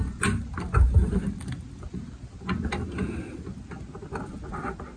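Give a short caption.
Pliers and metal brake parts handled at a drum-brake backing plate: scattered small metallic clicks and scrapes as a shoe hold-down spring and cap are pressed and turned onto the stud, with a few dull knocks mixed in.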